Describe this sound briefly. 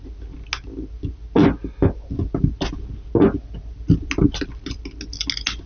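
Plastic pry pick working under a smartphone battery, with faint irregular clicks and crackles as the adhesive, softened with isopropyl alcohol, tears and lets go; a few louder snaps stand out.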